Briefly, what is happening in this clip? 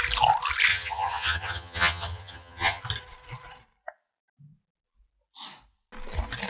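Electric whisk beating egg whites in a glass bowl.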